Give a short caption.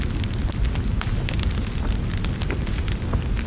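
Wood campfire crackling, with irregular sharp pops from the burning logs over a faint low rumble.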